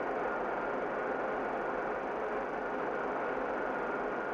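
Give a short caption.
Rotary newspaper printing press running: a steady, even rushing noise with a faint high whine through it.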